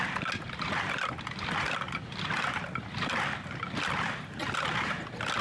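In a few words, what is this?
footsteps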